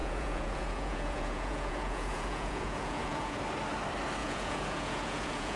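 V/Line passenger carriages rolling along the station tracks: a steady, even rumble of wheels on rail with a faint hum over it.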